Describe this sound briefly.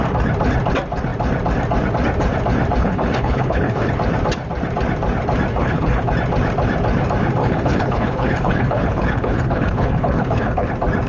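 Large antique engine with a flywheel running steadily, with a fast, even firing rhythm.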